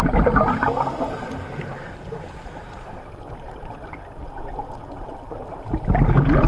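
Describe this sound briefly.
Scuba regulator exhaust heard underwater.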